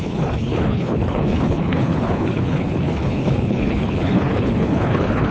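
Wind buffeting the microphone of a camera on a mountain bike descending a dirt forest trail, over the steady rumble of the bike rolling over the ground, with a few light knocks from the bike.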